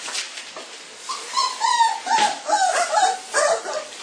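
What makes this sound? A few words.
puppy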